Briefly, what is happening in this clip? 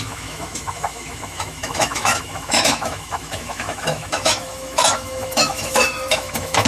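Irregular clinks and knocks of cookware and utensils at a stovetop pot.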